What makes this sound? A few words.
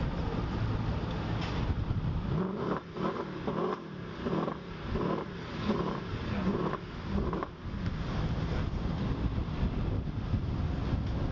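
car burnout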